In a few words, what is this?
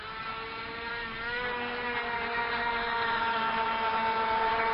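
model boat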